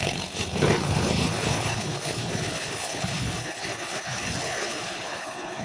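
Green tender coconut being trimmed and scraped with a machete: rough fibrous husk scraping, with a sharp chop about a second in, over low traffic rumble that fades away.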